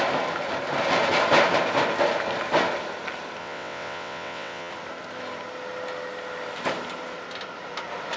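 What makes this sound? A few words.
crusher bucket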